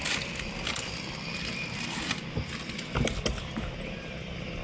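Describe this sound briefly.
Electric bow-mounted trolling motor running with a steady hum and whine.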